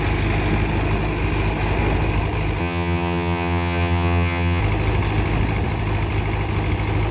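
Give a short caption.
Vermeer M475 trencher's engine running steadily at constant speed.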